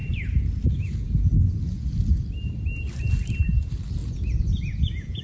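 Songbirds singing: a quick series of falling whistled notes, then a few held whistles, then more slurred notes near the end, over low rustling with a few soft bumps.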